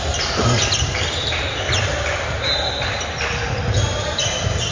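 Basketball bouncing on a gym court, with short high sneaker squeaks in between.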